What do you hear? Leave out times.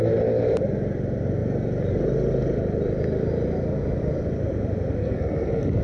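Motorcycle engine running while riding, with road and wind noise.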